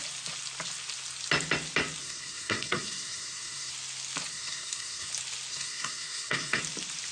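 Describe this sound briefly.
Minced garlic and onion sizzling in rendered ground-pork fat in a nonstick skillet, stirred with a wooden spoon that clacks against the pan in several short runs of taps. A steady low hum runs underneath.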